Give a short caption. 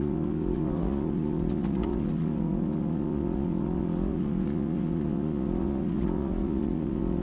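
Side-by-side UTV engine running under way on a dirt trail, heard from the cab.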